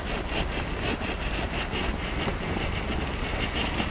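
1/10-scale RC rock crawler's electric motor and geared drivetrain whining under load as it strains at a steep rock ledge, the high whine surging and dropping again and again as the throttle is worked.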